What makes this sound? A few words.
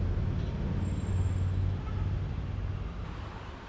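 train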